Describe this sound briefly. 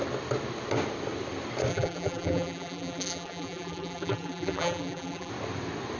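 Irregular clicks, taps and knocks of a Nerf Stryfe blaster's hard plastic shell and a small screwdriver being handled as the blaster is taken apart, over a steady background hiss.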